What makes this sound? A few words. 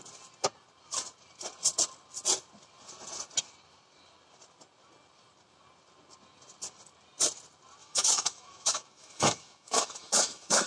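clicks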